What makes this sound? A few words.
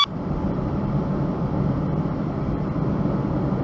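car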